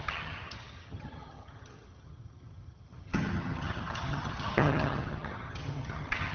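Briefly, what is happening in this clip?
Table tennis ball clicking back and forth off paddles and table in quick rallies, with short pauses between points.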